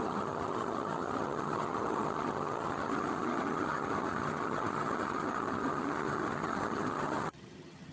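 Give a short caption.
Water rushing down a concrete tubing channel: a loud, steady rush.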